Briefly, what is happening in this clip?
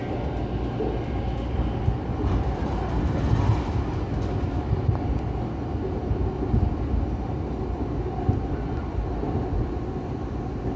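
Meitetsu 5000 series electric train running at steady speed, heard from aboard the car: an even rumble of wheels and running gear, with occasional short clacks.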